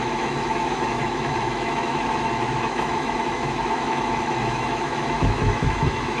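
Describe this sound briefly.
KitchenAid Classic stand mixer switched on at low speed, its motor running steadily with a constant hum while the flat beater turns through batter in the steel bowl.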